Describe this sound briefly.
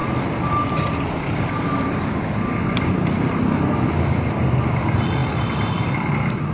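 Road traffic noise from passing vehicles.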